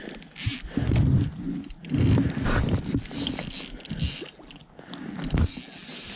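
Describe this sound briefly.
Handling noise right at the microphone: irregular rubbing and scraping with several sharp knocks.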